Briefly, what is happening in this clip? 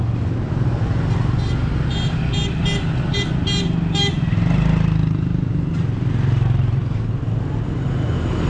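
Roadside traffic running with a steady low rumble.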